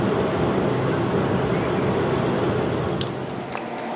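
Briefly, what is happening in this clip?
Mango fritter batter deep-frying in hot oil in a karahi: a steady sizzle with a few sharp clicks and pops.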